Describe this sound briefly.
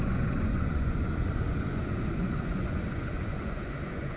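Metal lathe switching on and spinning up to about 1400 rpm, with a camera and glow sticks in its chuck.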